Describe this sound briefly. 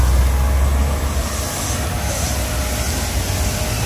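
Outdoor road and traffic noise, with wind rumbling on the microphone in gusts that swell and fade as the camera moves along the street.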